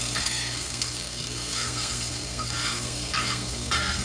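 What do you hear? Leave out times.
Diced onions sizzling steadily on a steel discada (plow-disc wok) over a charcoal fire. A long-handled metal spoon scrapes and clinks against the disc as they are stirred, in runs of short strokes.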